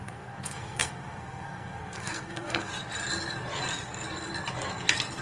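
Metal spoon stirring sugar into a shallow layer of seasoning liquid in a small rectangular nonstick pan, scraping over the pan's bottom. Two sharp clicks come about a second in, and another near the end.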